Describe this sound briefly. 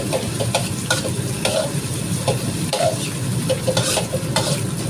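Sliced onion, garlic and ginger sizzling in oil in a wok, with a steady hiss. A metal spatula scrapes and clacks against the wok in irregular bursts as they are stir-fried.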